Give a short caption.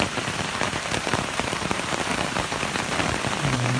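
Steady rain falling in an even, unbroken hiss.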